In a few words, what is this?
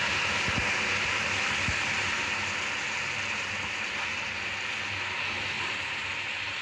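boiling syrup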